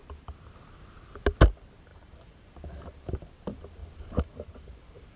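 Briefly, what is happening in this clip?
Underwater knocks and clunks close to the camera as a diver moves among submerged branches.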